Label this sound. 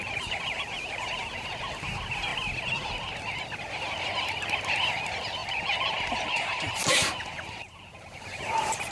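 sandgrouse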